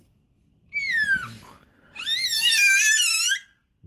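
A baby's high-pitched squeals: a short falling squeal about a second in, then a longer warbling one.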